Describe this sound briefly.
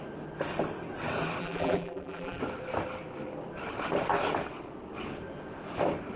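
Tiny electric motors and plastic gearbox of a Tamiya 1/32 mini RC crawler running under a steady hiss, with irregular clicks and knocks as its wheels and body clamber over hard objects.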